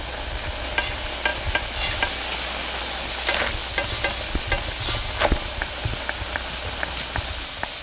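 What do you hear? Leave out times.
Stir-frying in a carbon-steel wok over a high-flame gas wok burner: a steady hiss of burner and sizzling food, with the metal ladle clanking and scraping against the wok at irregular moments.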